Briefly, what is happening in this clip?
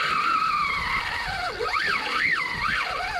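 Fishing reel's drag screaming as a hooked shark runs off with the line, its whine wavering up and down in pitch as the line speed changes.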